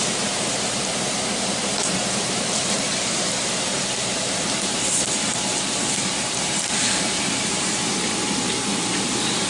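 Steady low hiss of room tone, with a few faint clicks and soft crinkles from plastic-wrapped sticker packs being handled, about 1.5, 4.5 and 6.5 seconds in.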